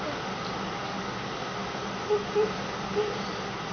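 Steady low room hum with a few brief, soft vocal sounds in the second half.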